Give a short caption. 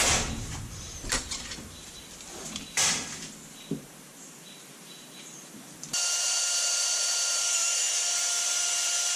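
Cordless drill enlarging the spoke holes of a bicycle hub so they fit 1/8-inch rivets.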